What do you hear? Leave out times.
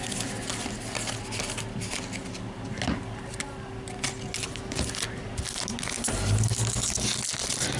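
Foil-lined Topps trading-card pack wrapper crinkling and tearing as it is handled and opened by hand.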